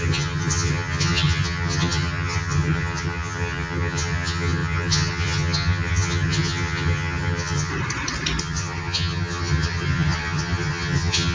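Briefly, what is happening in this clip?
Light rain falling.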